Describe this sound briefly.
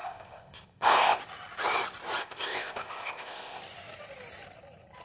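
Blitzer Beetle RC buggy's electric motor and gears whining in repeated bursts of throttle, rising in pitch as it speeds up, with its tyres scrubbing on the asphalt.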